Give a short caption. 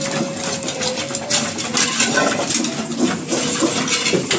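Dogs eating from stainless steel bowls: the metal bowls knock and scrape against the tile floor as the dogs push their food around, in many small irregular clicks.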